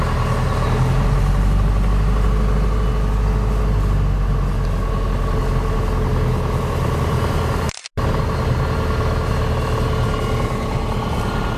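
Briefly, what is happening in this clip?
Light aircraft's piston engine and propeller running at low taxi power, a steady drone heard from inside the cockpit.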